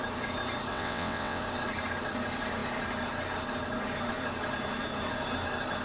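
Metal lathe running while a 23/32-inch Morse taper 2 twist drill, fed from the tailstock, drills through the hub of a turning hand wheel: a steady machine hum with cutting noise.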